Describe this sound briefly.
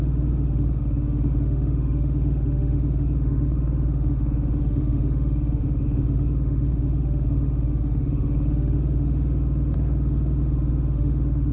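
A Ducati Monster 1100 EVO's air-cooled L-twin with a Termignoni exhaust runs steadily.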